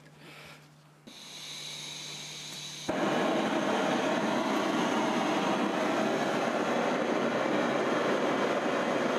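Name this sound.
blowtorch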